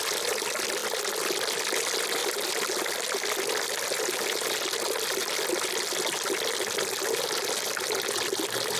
Sintra-Portugal, Penedo, Public Fountain
Public Fountain, water running